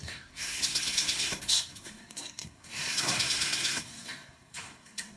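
Rotary telephone dial wired into a GEC PAX exchange being dialled: twice the dial whirs back for about a second, sending its string of line-breaking pulses, with scattered mechanical clicks between as the finger winds it and the exchange's relays and selectors step.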